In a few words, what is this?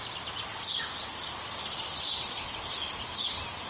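birds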